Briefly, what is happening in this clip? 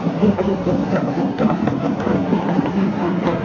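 Steam locomotive working, its exhaust beating rapidly and evenly.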